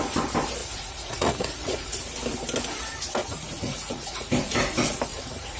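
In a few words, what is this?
metal tapping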